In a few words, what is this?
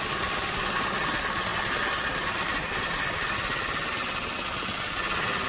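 impact wrench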